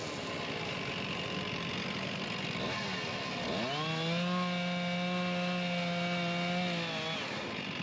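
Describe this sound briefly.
Stihl two-stroke chainsaw bucking a hedge (Osage orange) log into firewood rounds.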